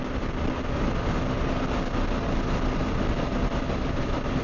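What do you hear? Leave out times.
Bajaj Pulsar NS200's single-cylinder engine running at a steady cruise, its note holding one pitch, under a loud, even rush of wind and road noise.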